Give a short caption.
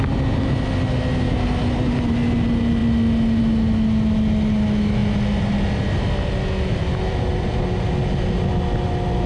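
Yamaha YZF-R6's inline-four engine running under way.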